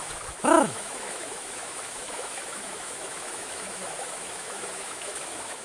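Small muddy stream running steadily, an even rush of flowing water. About half a second in, a person makes one short vocal sound that rises and falls in pitch.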